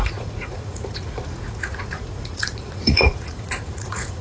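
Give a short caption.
Two cats crunching dry kibble from ceramic bowls: a steady scatter of small crisp crunches, with a few louder sharp knocks now and then.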